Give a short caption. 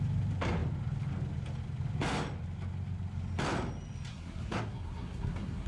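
Diesel engine of a tipper dump truck running and revving while its raised bed unloads rock and dirt.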